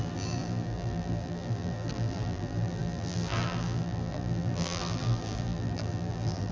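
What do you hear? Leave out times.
Steady low mechanical hum, like a motor or fan running.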